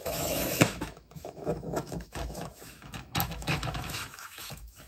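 A Fiskars paper trimmer cutting cardstock: a short sliding swish that ends in a click about a second in, then rustling and light knocks as the cut cardstock is handled.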